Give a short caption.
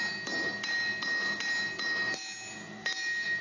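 A blacksmith's hand hammer and a striker's sledgehammer taking turns on a hot steel bar on the anvil to forge it down.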